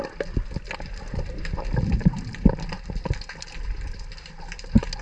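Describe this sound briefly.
Water sloshing and gurgling around a snorkeller's camera, with scattered clicks and three louder stretches of wavering gurgling.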